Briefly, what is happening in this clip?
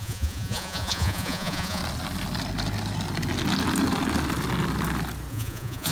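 Wheels of a rolling suitcase rumbling and rattling over a cracked concrete driveway as it is pulled along, getting louder as it comes closer.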